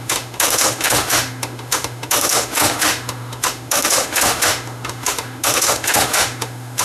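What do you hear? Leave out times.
Rapid, irregular clicking and scratching in clusters as a screwdriver blade scrapes at oxidised leaf-switch contacts in a cassette deck mechanism, over a faint low steady hum. The contacts are badly oxidised from years of disuse.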